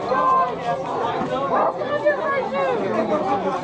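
Several people talking and exclaiming at once, overlapping voices of a small group, with an "oh my god!" near the end.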